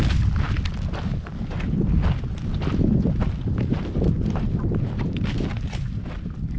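Footsteps crunching irregularly on gravelly rock, over a steady low rumble of wind on the microphone.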